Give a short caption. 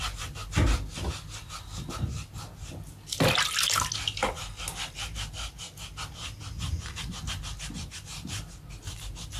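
Pumice stone scrubbing the sole of a wet foot in a basin of water: fast, rasping rubbing strokes.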